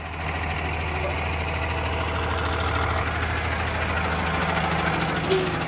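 School bus engine idling steadily, a low even hum.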